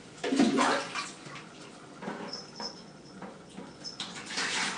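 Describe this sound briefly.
A refrigerator's door dispenser running with a steady hum.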